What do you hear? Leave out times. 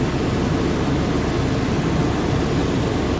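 Helicopter in flight heard from inside the cabin: a loud, steady drone of rotor and engine. Its character shifts abruptly a few times.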